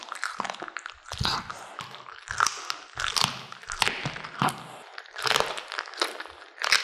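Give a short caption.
A cat chewing raw duck leg, crunching and cracking through the meat and bone in quick, irregular bites, close to the microphone.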